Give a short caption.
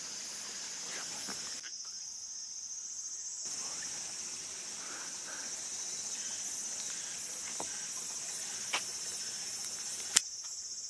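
A chorus of summer insects makes a steady, high-pitched drone.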